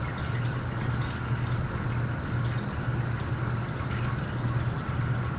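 Steady low hum with a faint hiss underneath: constant background room or equipment noise, with no distinct event.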